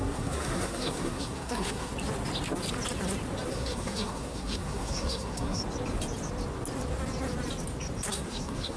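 Flies buzzing in many short, overlapping bursts over a steady background hiss, with one sharper click a little before the end.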